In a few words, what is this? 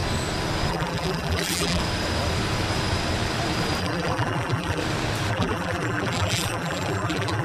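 background noise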